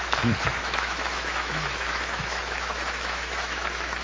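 Audience applauding: a steady spread of many hands clapping, fairly faint, with a couple of brief voices from the crowd in the first two seconds.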